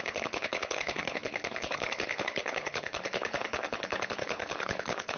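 Ice cubes rattling inside a copper cocktail shaker shaken hard and fast with both hands: a loud, steady, rapid clatter of knocks.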